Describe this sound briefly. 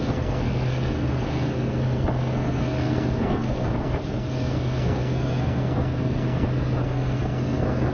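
Small motorboat's engine running at a steady speed under way, with wind buffeting the microphone and the rush and splash of spray and water.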